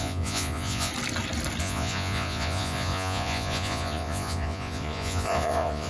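Water poured into a plastic squeeze bottle holding dry ice, splashing and bubbling as the fog pours out. A sharp knock comes near the end.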